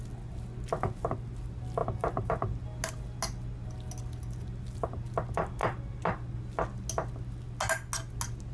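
A metal utensil clinking and scraping against a glass baking dish while mixing shredded chicken and vegetables, in irregular sharp taps that come thicker from about five seconds in.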